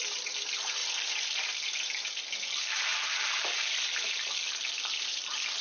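Hot refined oil sizzling and crackling in a steel kadai as peeled hard-boiled eggs are laid in to fry lightly.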